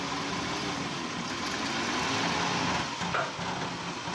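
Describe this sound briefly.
Nissan Diesel skip-loader truck's diesel engine running under load with its pitch rising and falling, as it powers the hydraulic arms lifting a loaded skip bin. A few short knocks from the lifting gear.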